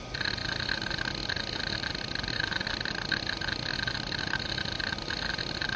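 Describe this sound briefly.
JVC JDE2042M10-1, a single-platter 2.5-inch 40MB IDE hard drive from 1992, seeking nonstop under the hdmotion test: its head actuator makes a fast, continuous seek chatter.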